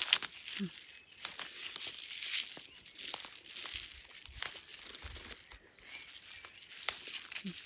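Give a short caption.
Plant stems snapping and leaves tearing and rustling as tender shoots of wild greens are picked off by hand: a run of many short, crisp snaps and crackles.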